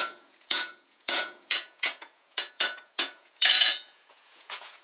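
A hand hammer strikes a slot punch held on a red-hot chromoly steel bar on the anvil, punching a slot through the bar. About nine sharp, ringing blows come at an uneven pace of two or three a second, then two lighter knocks near the end.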